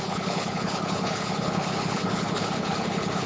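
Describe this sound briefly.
The engine of a street rice-puffing machine running steadily with an even pulse.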